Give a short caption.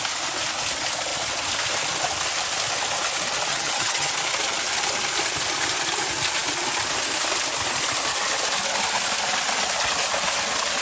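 Small garden waterfall splashing into a pond, the rush of water growing steadily louder.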